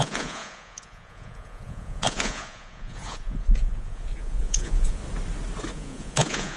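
Handgun shots fired one at a time: three loud single shots about two seconds apart, with a fainter sharp crack between the second and third.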